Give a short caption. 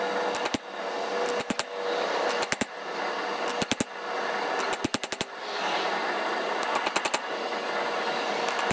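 Hammer blows on hot steel at the anvil, in short runs of a few quick strikes with pauses between, as the steel feather of a forged hook is shaped. A steady hiss runs underneath.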